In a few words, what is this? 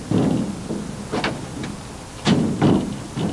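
cordless drill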